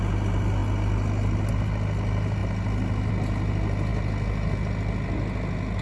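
IHI 80VX2 midi excavator's diesel engine running steadily with a low hum as the machine tracks away, growing slightly quieter near the end.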